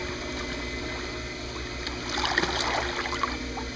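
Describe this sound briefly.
Pool water sloshing and splashing around a child swimming underwater, close to the microphone, over a steady low hum.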